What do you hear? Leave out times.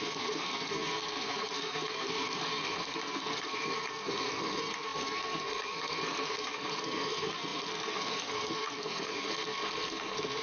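Electric stand mixer running steadily, its flat beater churning and tearing cooked chicken breasts into shreds against a stainless steel bowl.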